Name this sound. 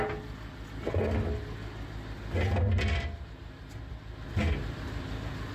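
manhole cover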